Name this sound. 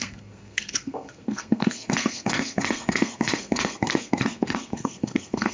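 squeeze bottle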